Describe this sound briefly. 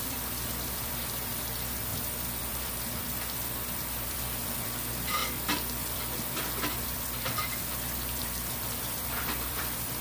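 Steady hiss of running water over a low, even hum, broken by scattered sharp clicks and knocks.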